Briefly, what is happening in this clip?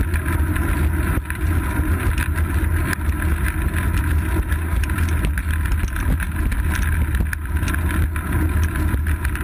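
Steady, loud wind buffeting and low road rumble from a bicycle in motion, heard through a seat-post-mounted GoPro Hero 2 in its housing.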